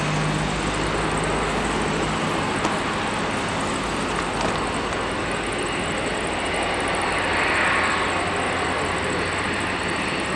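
Airbus A330neo's Rolls-Royce Trent 7000 turbofan engines running steadily at low power while the airliner taxis into line on the runway, a constant rumble and hiss with a low hum. One sharp click sounds just after the start.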